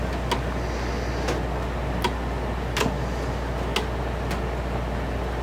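Technics SL-D30 direct-drive turntable going through its automatic start as the tonearm swings over and lowers onto the spinning record. Six or so short sharp clicks come about once a second over a low steady hum.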